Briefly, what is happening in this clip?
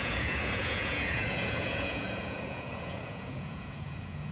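Freight train cars carrying intermodal trailers rolling past on steel rails, with a steady clatter of wheels on track.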